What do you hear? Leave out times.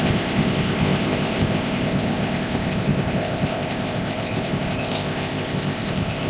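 Car driving along a paved highway: steady engine and tyre noise heard from inside the cabin, with a faint steady whine.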